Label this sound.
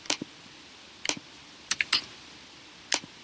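computer clicks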